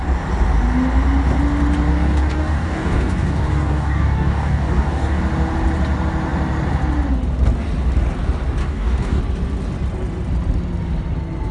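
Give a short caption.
City bus heard from inside: the engine drones throughout.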